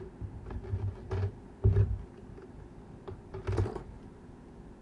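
Hands rolling hair and fitting hairpins close to the microphone: irregular small clicks and rustles with a few low thumps, the loudest about two seconds in and again near four seconds.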